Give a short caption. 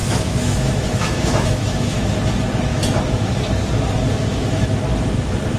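Commercial gas wok range and extractor hood running with a loud steady rush and a low hum, with a few short clanks and scrapes of a steel wok being worked over the flame.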